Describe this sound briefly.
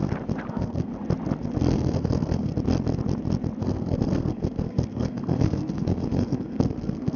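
Wind buffeting the microphone of a camera mounted on a road bike, over the hum of road-bike tyres rolling on asphalt while riding in a group.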